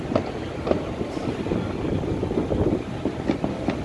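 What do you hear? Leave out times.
Fireworks going off around the area.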